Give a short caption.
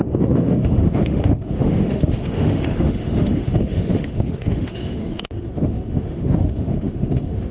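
Full-suspension mountain bike rolling over a gravel road: tyres crunching, the bike rattling over bumps in a fast, uneven patter, with a few sharper knocks, heard through a GoPro Hero2 with wind buffeting its microphone.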